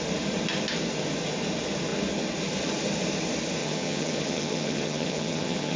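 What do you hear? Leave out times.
Steak and vegetable kebabs on metal skewers sizzling on a hot electric stovetop grill.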